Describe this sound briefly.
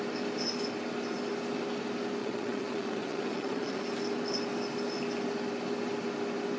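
Steady low mechanical hum made of two low tones over a faint hiss.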